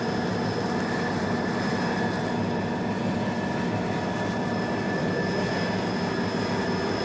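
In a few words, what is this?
freight train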